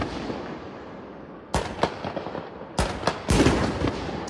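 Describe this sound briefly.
RDX Explosion 1.75-inch preloaded single-shot mortar shells being fired one after another.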